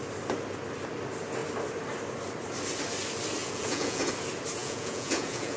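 Commercial kitchen noise: the steady rumble of the extraction hood, with a couple of sharp clatters of utensils. A louder high hiss comes in about two and a half seconds in.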